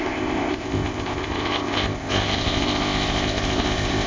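Belarus MTZ tractor's diesel engine running. Just after halfway, following a brief break, it settles into a steady, deep idle.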